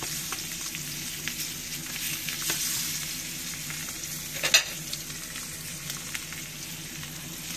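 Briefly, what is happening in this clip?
Bone-in Angus beef steak sizzling in hot fat in a cast-iron skillet.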